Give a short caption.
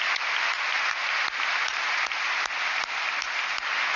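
Large indoor audience applauding steadily.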